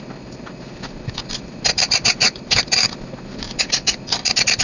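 Kitchen knife chopping a peeled avocado into cubes, its blade tapping on the cutting board. The taps come in two quick runs of sharp clicks, the first starting about two seconds in.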